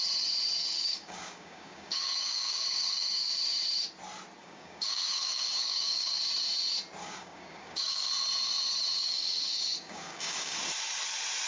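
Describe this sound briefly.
CNC lathe machining.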